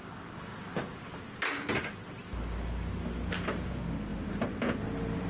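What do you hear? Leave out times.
Framed solar panel knocking against the caravan body and roof as it is lifted up overhead: a few sharp knocks.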